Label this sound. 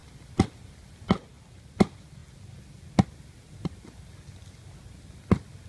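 knife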